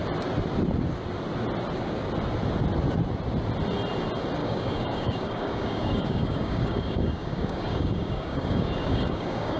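Steady rush of strong storm wind and breaking surf as a storm surge washes waves over the seafront, with wind buffeting the microphone; it dips briefly near the end.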